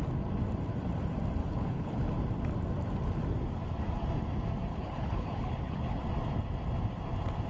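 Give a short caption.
Steady wind rush on a bike-mounted action camera's microphone as the bicycle rolls along a wet road at about 50 km/h.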